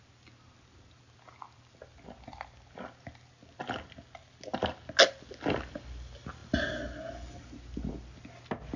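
A man drinking beer from a glass: a run of loud gulping swallows starting about three and a half seconds in, after a few quieter small clicks.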